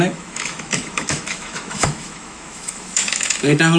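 A few light, scattered clicks and taps of a pen and multimeter test probes being handled on a tabletop, between stretches of a man speaking at the start and again near the end.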